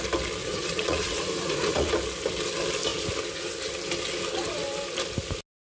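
Mutton korma masala sizzling in an aluminium pressure cooker while a wooden spatula stirs it, scraping and knocking against the pot. The meat has finished browning (bhunai) and water is being stirred in. The sound cuts off suddenly near the end.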